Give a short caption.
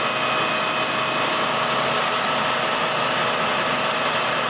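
Colchester metal lathe running steadily with a constant gear whine, while a homemade ball-turning attachment's tool cuts a brass workpiece, throwing chips.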